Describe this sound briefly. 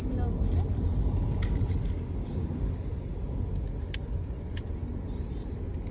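Steady low rumble of a car's tyres and engine heard from inside the cabin while driving.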